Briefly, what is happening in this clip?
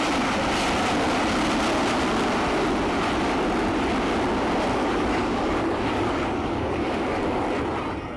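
Blue Angels F/A-18 Hornet jets making a loud, low pass.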